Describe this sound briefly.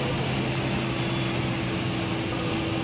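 Heavy diesel tractor-trailer engine running steadily, heard from the cab together with wind and road noise.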